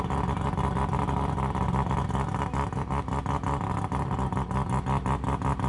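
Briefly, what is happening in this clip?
Mazda RX3's rotary engine idling with a rapid, choppy, pulsing exhaust as the car crawls past.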